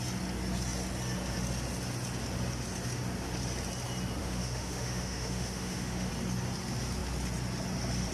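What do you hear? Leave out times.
Steady electrical hum of an automatic girth welding rig's DC welding power source running under load during a root pass, with a steady high hiss above it.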